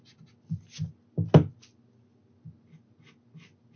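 Pencil sketching on paper: a run of short, irregular scratching strokes, the loudest about one and a half seconds in.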